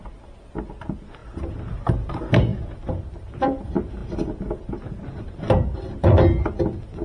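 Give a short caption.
Clicks, knocks and rattles of hand tools and metal parts being worked by hand.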